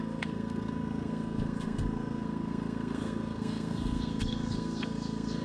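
Outdoor woodland ambience over a steady low hum, with a songbird singing a quick run of repeated descending chirps in the second half. A couple of faint clicks come in the first half.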